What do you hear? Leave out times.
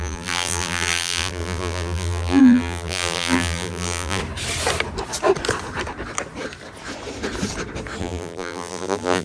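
One-year-old Kangal dog panting in breathy bursts.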